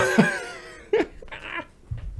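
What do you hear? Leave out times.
A man's wordless exclamations of amazement.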